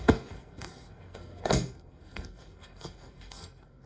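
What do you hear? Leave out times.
Cardboard shipping box being opened: scissors cutting the packing tape and cardboard, with irregular sharp clicks, knocks and scraping as the box is handled and its flaps pulled open.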